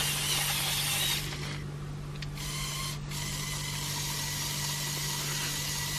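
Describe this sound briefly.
Electric motors and plastic gear trains of a remote-controlled Lego Technic 42030 Volvo L350F wheel loader whirring steadily as it drives and works its bucket, with brief pauses where the motors stop.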